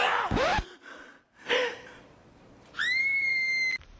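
A young man screaming in pain, a loud yell with its pitch sliding, then a short second cry. Near the end comes a high whistle-like tone that rises quickly and holds steady for about a second.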